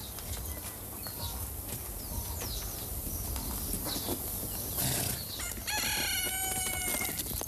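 A rooster crows once near the end, one call lasting a little over a second, over faint outdoor background with scattered light clicks.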